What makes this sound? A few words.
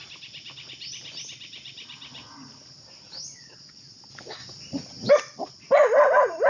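insects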